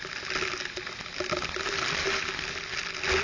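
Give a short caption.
Fire hose nozzle spraying water in a steady loud rush.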